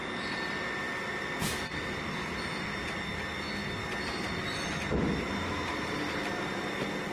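VMC650 vertical machining center milling a metal block with an end mill: a steady high-pitched cutter whine over the running noise of the machine. There is a brief click about one and a half seconds in and a thump a little past halfway.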